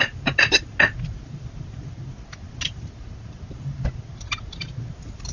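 Metal fork and spoon clinking against a ceramic plate while twirling spaghetti: a quick run of sharp clicks in the first second, then occasional faint clicks.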